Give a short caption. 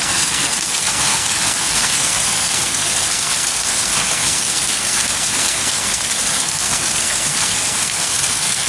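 Hailstorm: hail and heavy rain pelting paving and garden ground. A loud, steady hiss made of countless tiny impacts.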